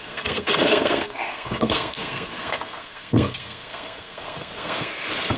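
Handling noises at a wall of electrical gear: some rustling near the start, a click about two seconds in, then one sharp, loud knock about three and a half seconds in, and a few faint ticks after it.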